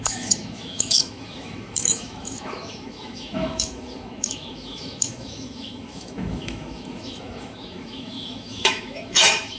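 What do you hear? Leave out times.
A small metal piece tapping and clicking against a copper coin held in the hand: irregular sharp metallic clicks.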